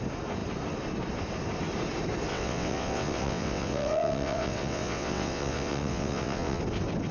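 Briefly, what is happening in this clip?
3 ft narrow-gauge steam train with a Beyer Peacock 2-4-0 tank engine running, a steady rumble with wheels clicking over the rail joints.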